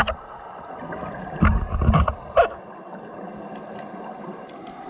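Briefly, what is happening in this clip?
Underwater sound of scuba divers breathing through their regulators.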